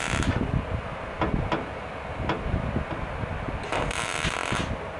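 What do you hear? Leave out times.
MIG welder laying two short stitch welds on a sheet-metal truck-box patch panel.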